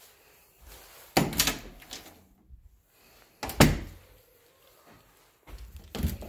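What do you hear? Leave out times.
Doors being opened and shut.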